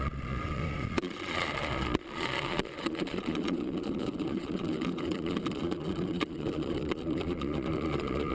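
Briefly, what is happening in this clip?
Radio-controlled T-28 Trojan model plane's motor and propeller running through a landing.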